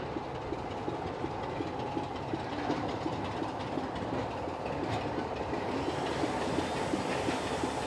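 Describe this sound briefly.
Class 25 diesel locomotive running light on the approach, its engine growing steadily louder as it nears, with wheels clicking over the rail joints.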